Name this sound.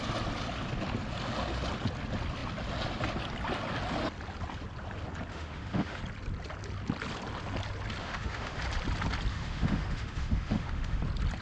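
wind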